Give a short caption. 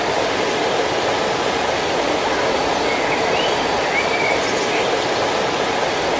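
Steady rushing of a waterfall, with a few faint, short high chirps over it.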